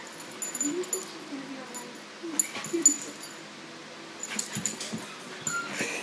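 Dogs playing over a tennis ball: low vocal grumbles with a few sharp clicks and thumps, and a short high whine near the end.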